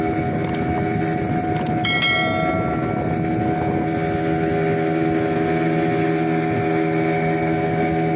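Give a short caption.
Boat engine running at a steady speed, a constant drone.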